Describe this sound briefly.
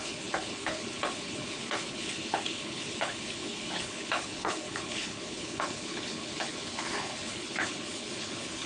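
Ground meat and chopped onion sizzling as they brown in a frying pan, stirred with a black spatula that taps and scrapes against the pan.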